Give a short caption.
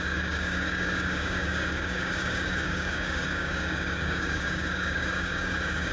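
Storch light aircraft's piston engine and propeller running steadily in flight, heard from inside the cockpit as a loud, even drone that holds one pitch throughout.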